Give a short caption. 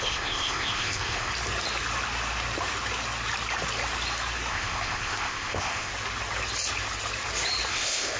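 Water trickling and running steadily along a small, shallow irrigation ditch. A few brief sharp knocks sound over it.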